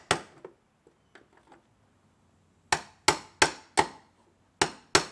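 Hammer striking a tool against the fuel pump's locking ring on top of the fuel tank, driving the ring round to lock the pump back in. The strikes are sharp, each with a short ring: two at the start, then after a gap of over two seconds a run of about eight, roughly three a second.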